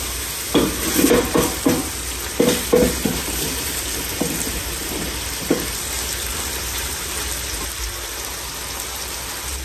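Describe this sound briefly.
Minced meat sizzling and frying in a stainless steel pan.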